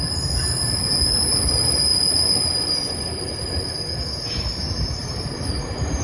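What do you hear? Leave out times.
GO Transit bilevel commuter train arriving at a station.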